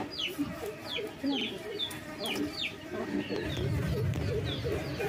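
Chickens in the yard: a hen clucking low, with chicks giving a quick run of short, high, falling peeps that stops a little after halfway.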